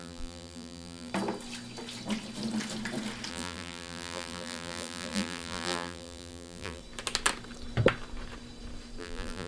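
Liquid running and splashing into a 5-gallon bucket, getting louder near the end, with a few sharp knocks and clicks. The bucket is being filled with vinegar and hot water to make a cleaning bath for a new pump.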